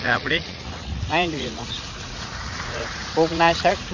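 A man's voice in short phrases over a steady rush of wind on the microphone.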